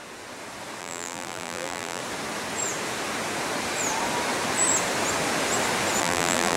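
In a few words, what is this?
bird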